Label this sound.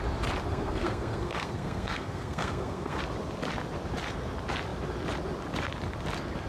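footsteps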